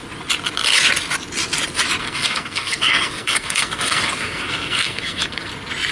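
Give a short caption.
Small, old cardboard box being opened by hand.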